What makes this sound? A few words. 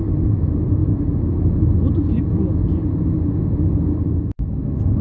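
car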